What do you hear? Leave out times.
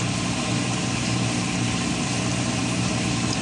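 Aquarium pump humming steadily.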